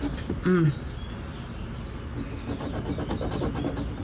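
A short falling hum from a woman about half a second in, then quiet handling noise: faint rubbing and light ticks of small objects being moved and scratched.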